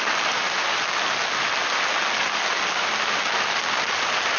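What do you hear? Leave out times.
Steady rain falling, an even hiss with no let-up.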